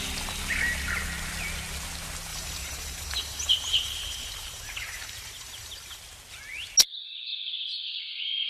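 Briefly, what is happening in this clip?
Birds chirping over a faint outdoor background that fades away.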